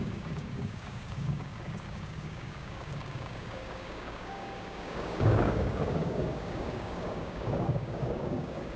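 Steady rain with thunder: a loud thunderclap breaks about five and a half seconds in, then rumbles on in swells.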